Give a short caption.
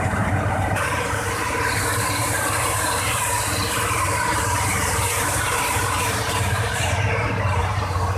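Combine harvester running as it cuts and threshes wheat: a steady engine drone with the rush of its threshing machinery.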